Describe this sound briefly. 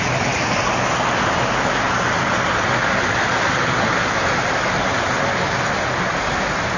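Running water in a shallow stream and its concrete channel.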